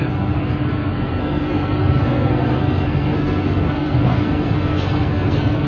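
Steady machine hum, a low drone with a held tone above it, with a few faint light ticks in the second half.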